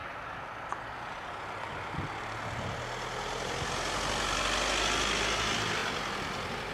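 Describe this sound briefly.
A pickup truck drives past close by and on over the crossing.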